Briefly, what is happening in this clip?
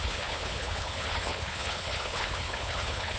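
Two-tier stone fountain splashing and trickling steadily.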